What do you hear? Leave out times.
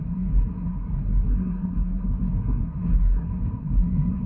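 Wind rush and road rumble picked up by a camera mounted on a road bicycle's handlebars while riding along a paved road: a steady low rumble under a faint steady high tone.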